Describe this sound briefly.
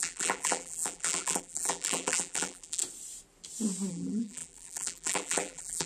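A deck of tarot cards being shuffled in the hands.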